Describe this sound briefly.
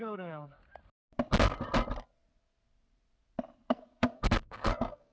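Canada geese honking and clucking in rapid short calls.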